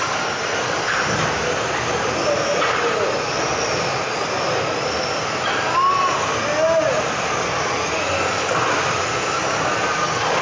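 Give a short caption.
Several electric RC racing cars running laps on an indoor track, the high whine of their motors rising and falling as they speed up and slow down, echoing in a hall.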